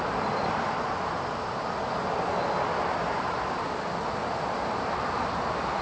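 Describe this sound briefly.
Steady background noise of distant road traffic.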